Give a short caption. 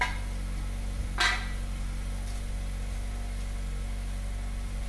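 Sharp knocks and clatters as real-estate yard signs and their frames are handled and set down against a garage wall.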